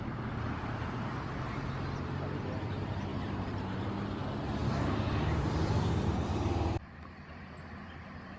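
Steady mechanical running noise of airport apron ground operations around a parked Boeing 737-700, a low hum with several steady tones. It grows louder about four and a half seconds in and cuts off abruptly near the end, leaving a fainter background.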